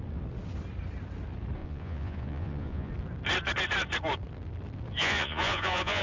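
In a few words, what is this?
rocket launch broadcast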